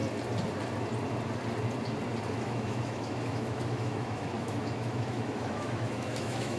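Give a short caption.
Battered seafood pieces frying in a pan of hot oil, a steady hiss of sizzling with a low hum beneath.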